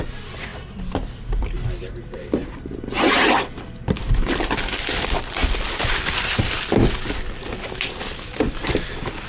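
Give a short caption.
Plastic shrink wrap being torn and crinkled off a sealed trading-card hobby box, in spells of crackling.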